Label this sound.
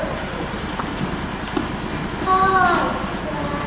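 child voice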